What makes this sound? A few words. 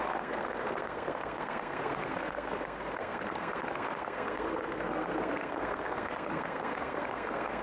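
applause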